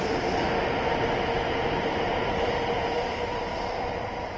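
W7 series Shinkansen electric train pulling out and running past along the platform: a steady rush of wheels and running noise with a held humming tone, fading near the end as the last car goes by.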